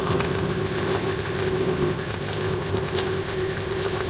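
Boat engine running steadily at low speed, a constant even hum with no change in pitch.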